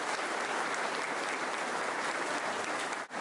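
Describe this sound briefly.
A crowd applauding: steady, dense hand-clapping.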